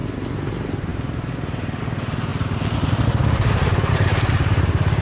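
A small engine running with a fast, even pulse, getting louder from about three seconds in.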